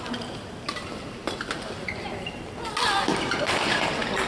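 Badminton hall ambience between rallies: a faint hiss with a few isolated sharp taps, then about three seconds in a quicker run of sharp taps and claps with faint voices.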